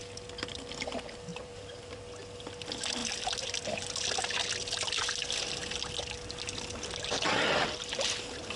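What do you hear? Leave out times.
African elephants drinking: water trickling and splashing as trunks draw it up and squirt it into their mouths, in irregular splashes with a few louder ones.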